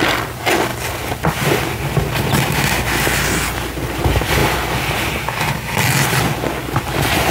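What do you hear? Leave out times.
Scrub Daddy sponges squeezed and worked in rubber-gloved hands in a bucket of thick cleanser suds: quiet wet squishing of sponge and foam in irregular squeezes, with a few sharp clicks.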